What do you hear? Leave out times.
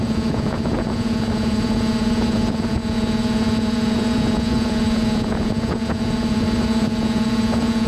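TBS Discovery quadcopter's brushless motors and propellers humming steadily, heard from on board.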